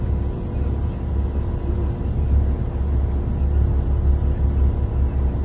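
Low, uneven rumble of wind buffeting the microphone outdoors, with no other clear sound.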